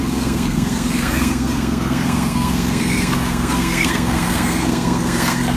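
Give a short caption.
Radio-controlled 4WD cars racing on a track: brief faint motor whines and tyre noise as cars pass, over a steady low hum.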